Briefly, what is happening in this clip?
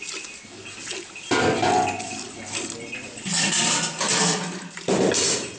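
Cow being milked by hand into a steel bucket: squirts of milk spraying into the metal pail in irregular bursts, with light clinks of the bucket.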